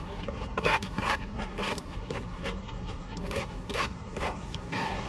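Close-up eating sounds: chewing and mouth noises with short clicks and scrapes of wooden chopsticks against a foam takeout container, over a low steady hum.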